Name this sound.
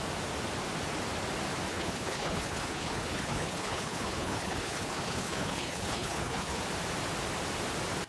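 rushing noise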